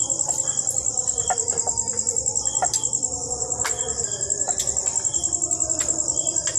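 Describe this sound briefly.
Crickets trilling in a steady high-pitched drone.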